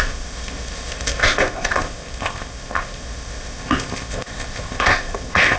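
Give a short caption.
Scattered small metallic clicks and taps of a wrench on nuts and the printer frame as the gantry rod nuts on a 3D printer are tightened by hand.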